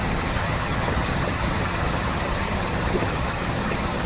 Soundscapes > Nature
Lime Grove thunderstorm #1
The beginnings of a largish thunderstorm; 30 seconds of rain followed by a modest thundercrack followed by a bass echo, another 70 seconds of rain followed by a similar thundercrack and echo. No recording overload. Recorded on an Edirol field recorder in Thornton-Cleveleys (UK) on 1st July 2009.
ambience, bass-rumble, build-up, clean, downpour, Field-recording, high-quality, Lightning, loopable, modest, Nature, Rain, reverberation, sequence, soundscape, Storm, Thunder, thunder-crack, Thunder-storm, Thunderstorm, uk-weather, urban, Weather